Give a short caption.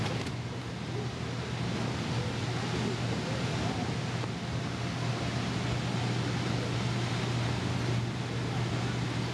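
Inflatable bounce house's air blower running, a steady low hum under a constant rushing of air, with faint distant children's voices.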